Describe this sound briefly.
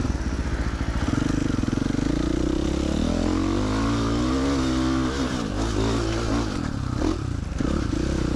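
KTM 500 EXC-F single-cylinder four-stroke dirt bike engine running under the rider, revving up and down through the gears on a trail ride.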